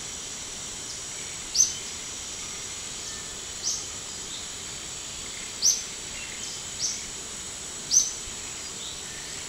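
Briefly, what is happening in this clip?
Outdoor ambience.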